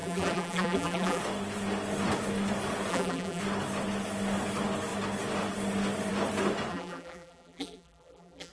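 BEKO WMB 51441 front-loading washing machine tumbling a wash load: the drum motor hums steadily while wet laundry and water slosh and clatter in the turning drum. About six and a half seconds in, the motor stops and the drum winds down to rest, which is the pause of the wash rhythm. Two sharp clicks follow.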